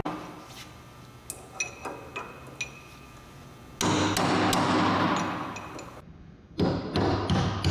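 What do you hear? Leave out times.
Hammer blows driving the bearing races, outer bearing and oil seal out of a Jaguar XJ6 IRS output shaft's brake caliper bracket, which is held in a vise. The metal strikes ring and come in quick runs with pauses between them.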